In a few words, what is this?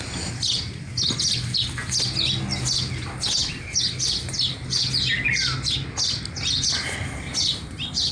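bird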